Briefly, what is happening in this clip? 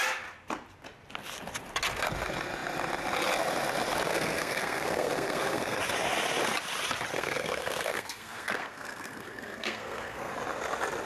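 Skateboard wheels rolling over brick paving, a continuous rough rattling roll, with several sharp knocks of the board scattered through it.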